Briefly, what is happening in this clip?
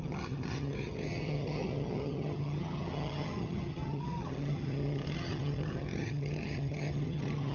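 Off-road vehicle engine revving up and dropping back over and over.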